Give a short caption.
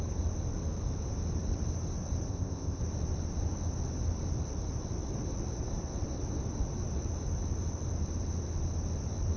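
Steady low rumble of riverside ambience, with a continuous high-pitched insect chorus above it.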